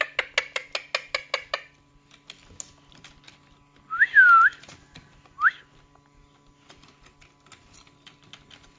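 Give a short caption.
Indian ringneck parakeet whistling: a string of short whistled notes, most of them sliding down in pitch.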